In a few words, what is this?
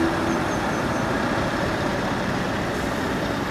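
truck engine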